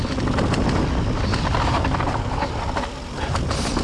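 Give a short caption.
Wind rushing over the camera microphone and knobbly tyres rolling over a dirt and gravel trail as a mountain bike rides fast downhill. The loud rushing noise drops briefly several times.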